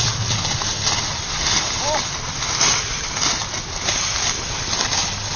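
Irregular rustling and crunching of dry rice straw and stubble over a steady high hiss, with one brief call about two seconds in.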